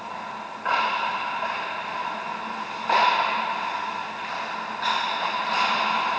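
Ice hockey play heard from across an indoor rink: a steady hiss with four sudden scraping bursts that each fade over about a second, from skate blades cutting into the ice.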